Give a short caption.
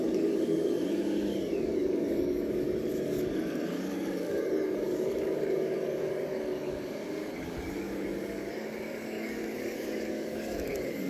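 Traxxas TRX-4 High Trail RC crawler's electric motor and geared drivetrain whining as it crawls over rocks, the pitch rising and falling over and over with the throttle.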